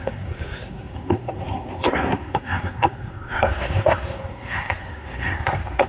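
A flat screwdriver prying and scraping at a fastener on a car's intake housing: scattered sharp clicks and taps, the loudest about two seconds in, with a brief scrape around four seconds.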